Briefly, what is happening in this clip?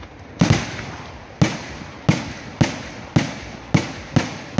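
Fireworks display.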